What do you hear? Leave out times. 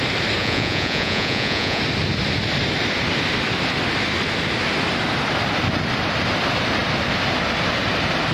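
Steady rushing of a waterfall and rocky river rapids in heavy flow, with wind buffeting the microphone.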